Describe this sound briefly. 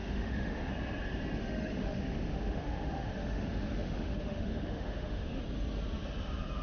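Oslo metro MX3000 train pulling into the platform and stopping, with electric motor whine gliding in pitch over rumbling wheels.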